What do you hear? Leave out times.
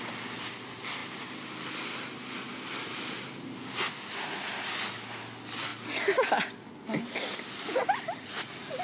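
Dry fallen leaves rustling and crackling as a person digs and burrows into a leaf pile.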